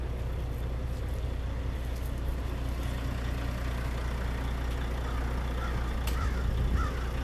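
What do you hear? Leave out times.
John Deere 210C tractor loader's diesel engine idling steadily.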